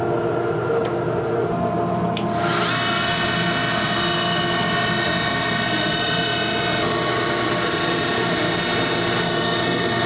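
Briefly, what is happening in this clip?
Wood lathe running steadily as a wooden pen blank spins.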